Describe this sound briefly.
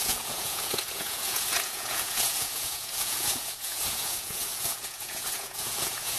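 Shopping bag and packaging rustling and crinkling steadily as items are pulled out of it, with scattered small knocks and taps of the items being handled.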